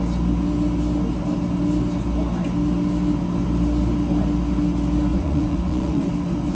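Huebsch commercial tumble dryers running, a steady low hum with a rumble underneath.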